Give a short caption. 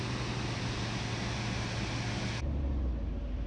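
A 1986 Chevrolet Suburban's engine running steadily with the hood open, just after being repaired from a no-spark condition.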